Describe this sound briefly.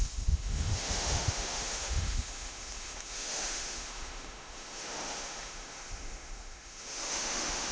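Small lake waves washing up over sand and pebbles at the water's edge, swelling and easing several times. Wind gusts rumble on the microphone now and then.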